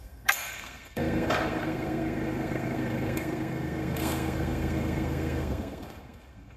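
A workshop electric motor starts abruptly and runs steadily with a low hum for about four and a half seconds, then winds down. A sharp knock comes about half a second in.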